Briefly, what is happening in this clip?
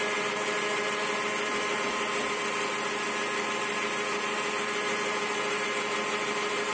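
Homemade CNC machine milling a wooden blank into a sphere: the spindle spins a 6 mm two-flute flat-end mill against the rotating wood, a steady whine of several tones over an even cutting hiss.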